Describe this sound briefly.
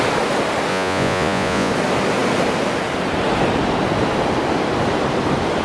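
Steady surf washing onto a sandy beach, with wind buffeting the microphone.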